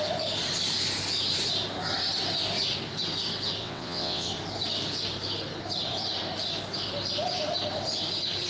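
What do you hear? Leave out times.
Birds calling.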